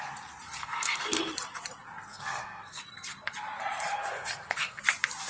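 Plastic spoon stirring and scraping thick gold printing paste (gold binder mixed with gold powder) in a small bowl: faint, uneven scraping in slow strokes with light clicks of the spoon against the bowl.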